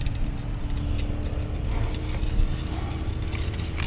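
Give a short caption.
Low rumbling and thumps of wind and handling on the microphone, with scattered light clicks and taps.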